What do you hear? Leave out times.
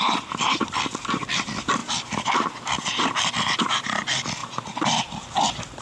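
Staffordshire Bull Terrier growling and huffing during rough play with a hard plastic ball, a rapid, irregular run of short sounds with no let-up.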